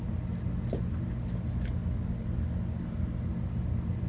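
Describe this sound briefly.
Steady low mechanical hum.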